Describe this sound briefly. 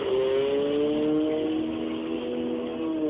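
Two-stroke 440 race jet ski engines running at high revs, their pitch rising and falling as the throttle and load change.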